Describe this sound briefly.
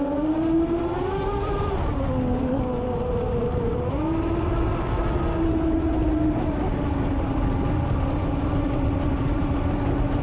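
RC boat's motor whining.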